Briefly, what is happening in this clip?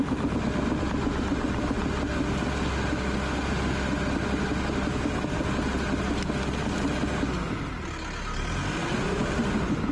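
Cat D3 bulldozer's diesel engine working steadily as the dozer pushes felled trees and brush, heard from the operator's seat.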